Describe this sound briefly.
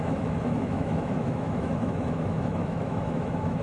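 Standard TSC-513 combine harvester running under load while it cuts and threshes rice.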